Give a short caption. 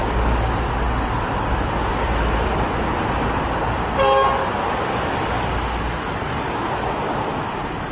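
Steady road traffic noise from cars passing on a multi-lane road, with three short car-horn toots.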